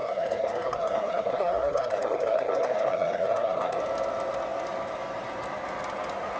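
O scale model freight train running past on the layout track: a steady whine with the rolling of the cars' metal wheels on the rails, easing slightly a little past the middle.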